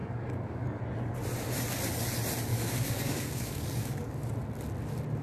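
Steady background noise with a constant low hum underneath; the hiss grows fuller for a couple of seconds in the middle, with no distinct event standing out.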